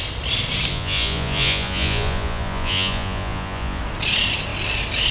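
Harsh bird squawks in quick runs of about three a second, with a pause in the middle and a single call during it, over a steady low engine rumble.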